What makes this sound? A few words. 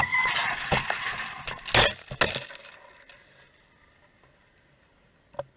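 car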